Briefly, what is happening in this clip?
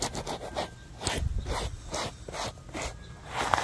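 Stiff-bristled grooming brush stroked through a horse's mane and coat.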